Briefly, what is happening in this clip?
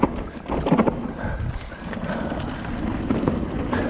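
Mountain bike riding down a dirt forest singletrack: knobbly tyres rolling and skidding over dirt and roots, with frequent knocks and rattles from the bike over bumps and wind buffeting the microphone.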